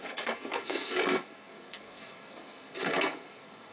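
A run of quick clicks and rattles lasting about a second and a half, then a shorter rattling burst about three seconds in: a briefcase and its contents being handled.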